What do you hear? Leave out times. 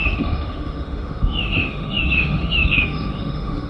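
Small birds chirping outdoors in quick runs of short, falling notes, over a low steady rumble and a faint steady hum.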